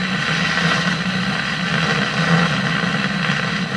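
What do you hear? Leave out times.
Handheld wand milk frother whirring steadily in hot milk.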